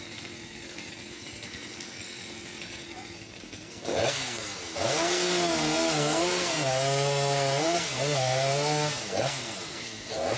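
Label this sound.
chainsaw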